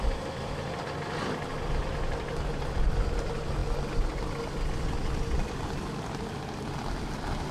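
Toyota RAV4's engine running with a steady low rumble as the SUV moves slowly on a concrete driveway.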